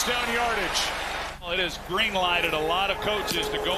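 A man's voice, football TV broadcast commentary from the game highlights, playing at low level under the reactor's microphone.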